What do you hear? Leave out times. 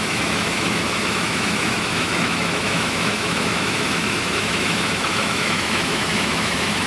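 Ilyushin Il-14T's Shvetsov ASh-82T radial piston engine turning its propeller, running steadily on its first ground run after standing idle; a continuous drone with a low hum and no change in speed.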